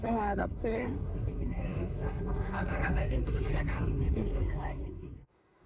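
People talking over the steady low rumble of a moving tour boat's engine. Both stop abruptly about five seconds in.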